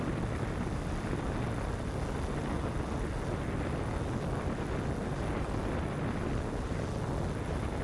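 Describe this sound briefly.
Yuneec Typhoon G drone's rotors running in flight, heard through its own onboard camera as a loud, steady, low rushing mixed with wind on the microphone.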